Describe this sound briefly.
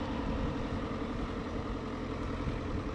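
Backhoe loader's diesel engine running steadily.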